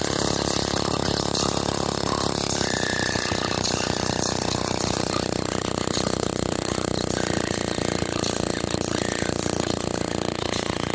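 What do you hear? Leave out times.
A bare JBL Flip 3 woofer, out of its enclosure and driven by a JBL Flip 5 amplifier, playing loud bass at extreme cone excursion.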